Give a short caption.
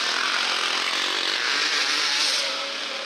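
Motocross dirt bike engines revving, their pitch rising and falling with the throttle.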